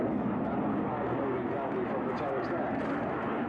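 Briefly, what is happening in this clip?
Jet noise from a Hawker Hunter flying a display pass: a loud, continuous rushing engine sound.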